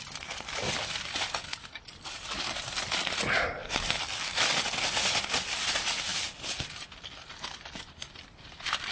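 Aluminium foil crinkling and rustling as a parcel of seasoned meat is folded up in it for baking in the coals: a dense run of small crackles, with a quieter lull about eight seconds in.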